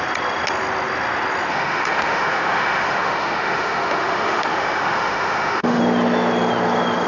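Steady outdoor background noise with a few sharp clicks scattered through it. An abrupt cut about five and a half seconds in brings in a low steady hum.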